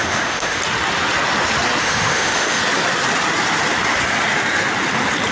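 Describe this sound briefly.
Small waves washing in over a rocky coral shore: a steady hiss of surf and running water.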